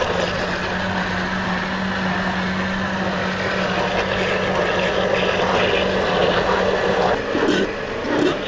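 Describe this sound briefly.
Electric countertop blender motor running as it purees fruit into a smoothie, a steady hum with scattered clacks.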